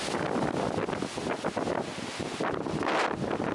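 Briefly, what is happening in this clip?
Hurricane-force wind rushing through trees in gusts, swelling and easing.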